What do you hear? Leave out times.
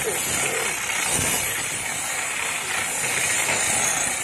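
Bolo blade being ground on a pedal-driven grinding wheel: a steady hissing scrape that breaks off briefly several times as the blade is lifted and set back on the wheel.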